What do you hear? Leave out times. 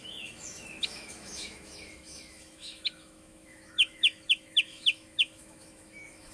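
Caged bulbuls singing clear, whistled phrases, with sharp chips and fast rapid-note trills between. A faint steady hum runs underneath.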